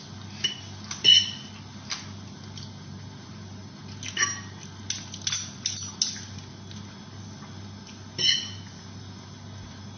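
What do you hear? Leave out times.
Metal forks clinking and scraping against a ceramic plate while a plate of Indomie noodles is eaten, in irregular sharp clicks, some in quick clusters. A low steady hum runs underneath.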